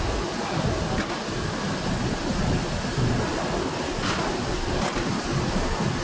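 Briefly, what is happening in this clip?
Steady heavy rumble of tannery machinery running.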